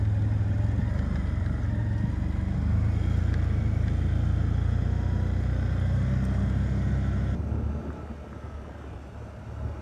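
A vehicle engine running steadily, with a low hum; about seven seconds in it becomes quieter and duller.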